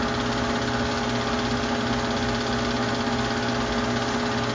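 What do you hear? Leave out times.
Super 8 film projector running: a steady mechanical hum and whir with several fixed tones that do not change.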